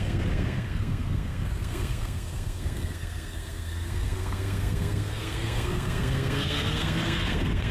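Suzuki Katana motorcycle engine running under way. The revs fall about one and a half seconds in, then climb steadily and drop off sharply near the end.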